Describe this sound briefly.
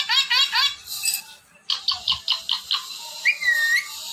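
Parrot calls.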